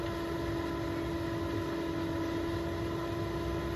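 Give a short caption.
Excavator running steadily, a constant whine over the rumble of the engine, with a few brief knocks.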